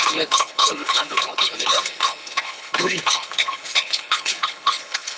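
Large woven bamboo basket being handled, its dry bamboo strips giving a dense, irregular crackling and creaking.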